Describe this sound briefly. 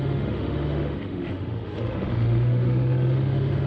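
Caterpillar diesel engine of a Peterbilt semi tractor, heard from inside the cab, pulling steadily under load.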